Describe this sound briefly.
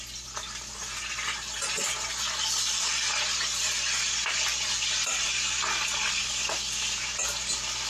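Bacon frying in a pan.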